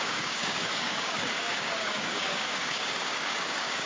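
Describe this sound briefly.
Heavy storm rain pouring down, a loud, steady, unbroken hiss.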